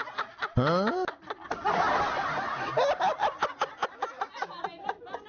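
A man laughing hard: a rising whoop about a second in, then a long breathy stretch, then quick repeated chops of laughter.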